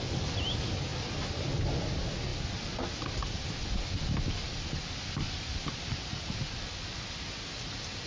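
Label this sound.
thunder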